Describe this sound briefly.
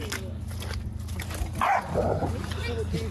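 Dogs playing and scuffling: a few short yelps and whines.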